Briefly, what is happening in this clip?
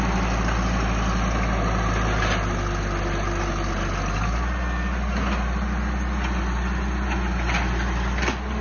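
Case 445CT compact track loader's diesel engine running steadily under load, its pitch rising and falling as the machine pushes and dumps gravel.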